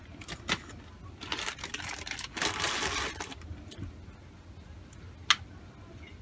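Clear plastic bag crinkling in bursts as a valve actuator motor is slid out of it, then quieter handling with a single sharp click about five seconds in.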